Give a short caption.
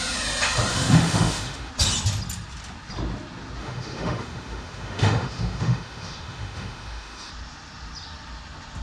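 Rear-loading garbage truck at work, its engine running steadily.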